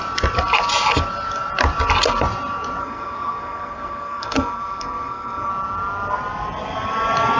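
Several sharp clicks from a computer mouse and keyboard, bunched in the first two and a half seconds with one more about four and a half seconds in, over a steady high hum. A hiss grows louder near the end.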